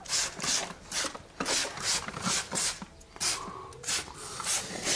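Hand trigger spray bottle misting water in a run of short hisses, about two or three a second with a brief pause about three seconds in, wetting polyurethane expanding foam in the gaps around a window frame.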